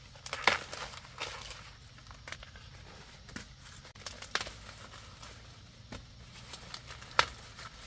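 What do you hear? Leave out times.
Irregular rustling and crackling with scattered sharp snaps.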